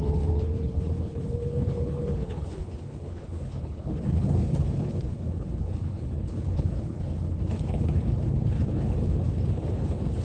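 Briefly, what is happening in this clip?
Seoul city bus under way, heard from inside the cabin.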